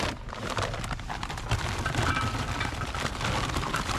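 Charcoal briquettes poured from a paper bag, clattering and knocking into a metal wheel rim, with the paper bag crinkling as it is shaken open.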